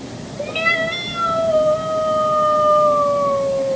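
A single long, high-pitched drawn-out cry that starts about half a second in, is held for over three seconds and slides slowly down in pitch.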